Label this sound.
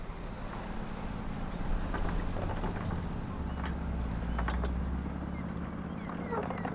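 sea waves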